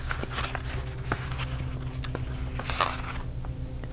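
Pages of a thick paperback being leafed through: soft paper rustles and small ticks, with a slightly louder rustle about three seconds in, over a faint steady hum.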